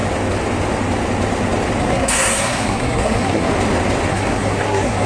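LHB passenger coaches rolling past as the train pulls out: a steady rumble of wheels on rails, with a short hiss about two seconds in.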